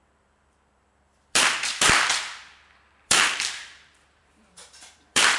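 Four .22 rifle shots: two close together about half a second apart, a third about a second later and a fourth near the end, each a sharp crack with a long echoing tail from the indoor range.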